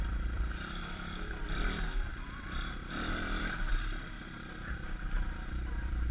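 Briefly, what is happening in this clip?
Pit bike's single-cylinder YX 160cc four-stroke engine pulling along a dirt trail, its note rising in pitch several times as the throttle opens and falling back between. It is held to moderate revs while the new engine is run in. A heavy low rumble of wind buffets the helmet microphone throughout.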